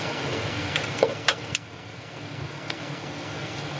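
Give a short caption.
Clicks, knocks and light rattles of a long-handled cleaning tool worked over a balcony floor, scattered irregularly, over a steady low hum.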